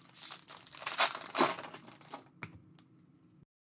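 Foil trading-card pack wrapper being torn open and crinkled by hand, with the sharpest rips about a second in. The sound cuts off to dead silence near the end.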